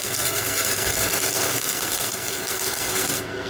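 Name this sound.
welding arc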